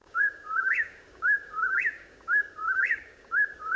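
A whip-poor-will calling its name four times in a row, about one call a second, each three-note call ending on a rising, higher note.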